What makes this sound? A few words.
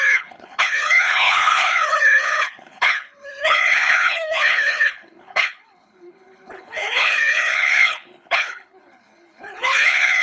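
dog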